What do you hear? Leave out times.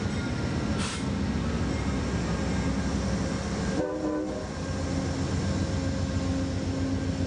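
Amtrak GE P42DC diesel locomotives pulling a passenger train slowly into a station: a deep, steady engine rumble.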